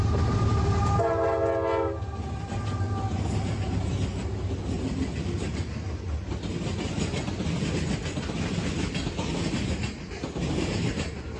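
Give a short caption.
CSX mixed freight train passing, led by GE CW44AC diesel locomotive 170.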